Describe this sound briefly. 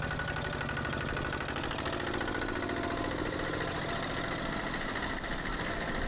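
Two-wheel walking tractor's diesel engine running under load as it pulls a loaded trailer through a muddy rice field.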